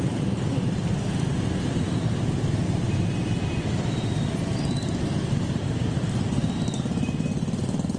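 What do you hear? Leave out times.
KRL electric commuter train rolling along the track as it pulls away, a steady low rumble of wheels on rails.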